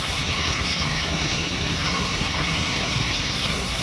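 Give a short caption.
Large sawmill band saw running and cutting sonokeling (Indonesian rosewood) beams into boards: a loud, steady, unbroken machine noise with a low hum underneath.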